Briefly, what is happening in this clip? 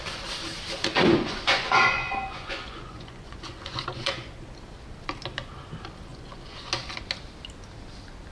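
Metal piston parts and rings clinking and knocking against a cup as they are handled and pushed down into ammonia cleaning solution, with small liquid sounds.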